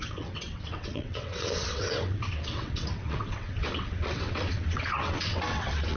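Close-miked eating: chewing and slurping of spicy stir-fried fish cake and broth, with spoons and chopsticks clicking against bowls and the pan many times.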